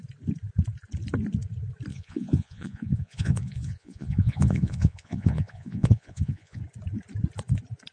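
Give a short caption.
Muffled underwater sound picked up by a camera filming while snorkelling: irregular low rumbling and sloshing of water moving around the camera, with scattered small clicks.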